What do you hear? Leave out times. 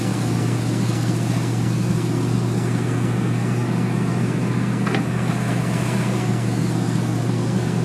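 A car driving at steady speed, heard from inside the cabin: a constant low engine hum with road noise.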